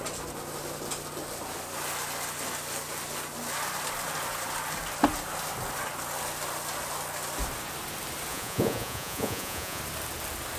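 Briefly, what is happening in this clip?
Water spraying from a hose, rinsing sawdust off wooden siding, with a generator running steadily underneath.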